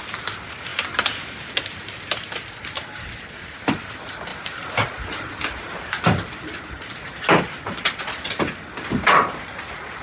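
Scattered light taps and clicks inside a small wooden hunting blind, with two louder knocks about seven and a half and nine seconds in.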